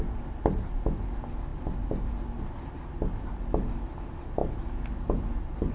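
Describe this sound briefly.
Dry-erase marker writing on a whiteboard: faint scratches and ticks of the felt tip as a line of words is written.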